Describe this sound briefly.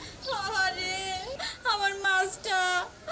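A woman wailing and sobbing aloud in a high, drawn-out voice, crying out in several long phrases with short breaks between them.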